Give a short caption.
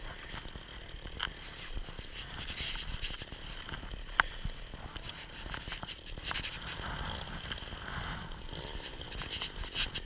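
Fabric of a pop-up ice-fishing shelter rustling and scraping as it is handled, with a few sharp clicks.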